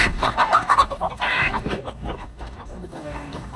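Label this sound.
chicken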